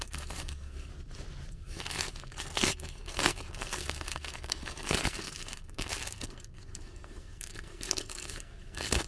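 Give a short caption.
Cardboard hamburger box being opened by hand.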